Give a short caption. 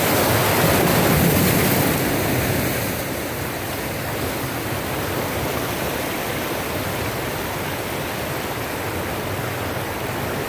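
Ocean surf washing in and breaking over shoreline rocks.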